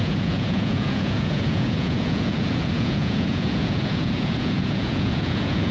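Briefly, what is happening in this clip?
Flash-flood torrent of muddy, debris-laden water rushing down a rocky channel: a loud, steady rush, heaviest in the low range.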